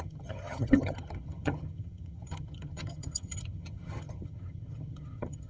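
Scattered metal clinks and light knocks of hand tools and parts being handled during reassembly, over a steady low hum, with one sharper knock about half a second in.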